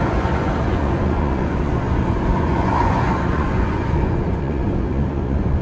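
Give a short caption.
Steady road and engine noise inside a van's cab while driving. It jumps abruptly in level a few times: louder and fuller during the faster stretch on the dual carriageway, quieter on the slower road.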